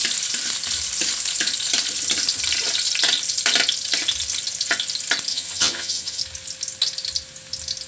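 Chopped ginger sizzling in a little hot oil in a metal wok, stirred with a metal spatula that scrapes and clinks against the pan about once a second. The sizzle eases off a little near the end.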